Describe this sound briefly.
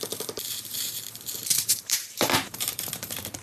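Red crystal rhinestones poured from a plastic scoop into a clear plastic compartment box: a dense run of tiny clicks as the stones fall.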